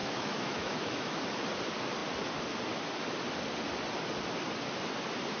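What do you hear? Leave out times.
Mountain stream rushing over granite slabs and small rapids: a steady, even rush of water.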